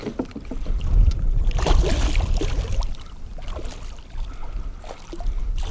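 Water splashing beside a fishing kayak as a hooked sheepshead thrashes at the surface and is scooped into a landing net, in two bursts about one and a half and five and a half seconds in. A low wind rumble on the microphone runs under it.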